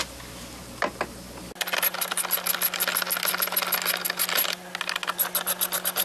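Hand ratchet wrench clicking rapidly while backing out a door trim panel bolt, in two runs with a short break between them.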